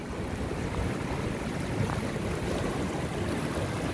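Steady rush of a small mountain river, with wind buffeting the microphone.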